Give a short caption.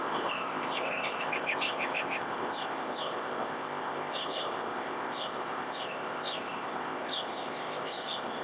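Steady rushing of a waterfall and river rapids.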